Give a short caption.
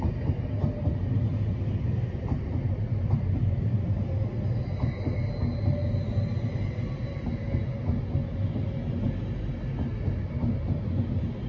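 SBB double-deck passenger train coming in along the platform.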